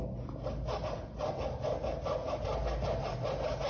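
A sanded No. 12 paintbrush rubbing paint onto cotton cloth in faint, repeated short strokes.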